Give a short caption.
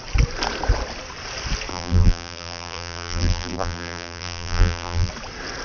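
Stand-up paddle strokes on calm water.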